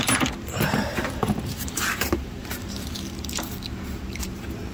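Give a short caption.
Scattered sharp clicks and light metallic clatter.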